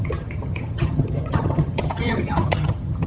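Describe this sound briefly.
Mule colt's hooves on soft arena dirt as it moves around on a lead line: irregular short clicks and soft thuds, with brief murmurs from the handler's voice.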